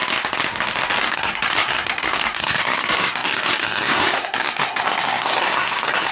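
A long string of red paper firecrackers going off in a rapid, continuous crackle of bangs.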